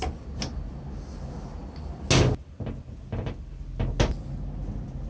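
Vintage Black & Decker reciprocating saw handled on a metal workbench during disassembly: light clicks and taps, with one loud clunk about two seconds in as the saw body is shifted on the bench.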